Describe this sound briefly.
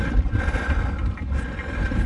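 Boat engine running with a steady drone, and wind buffeting the microphone in uneven gusts.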